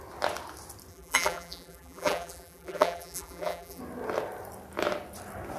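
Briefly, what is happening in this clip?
Close-up chewing of red slate pencil pieces.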